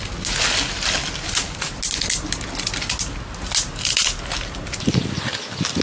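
Dry sticks and twigs being snapped and pulled out of brushy undergrowth by hand: a series of sharp, irregular cracks, with the loudest near the middle.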